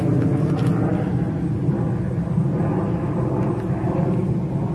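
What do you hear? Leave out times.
Jet airliner flying overhead.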